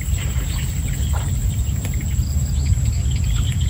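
Outdoor rural ambience: a low steady rumble with faint, scattered high chirps from wildlife.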